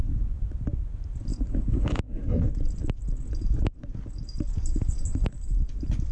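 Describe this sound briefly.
Handling noise from a body-worn GoPro action camera as its wearer moves about: a low rumble with irregular knocks, sharp clicks and footsteps.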